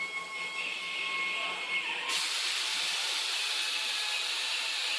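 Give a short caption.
Factory-hall noise with a steady high whine.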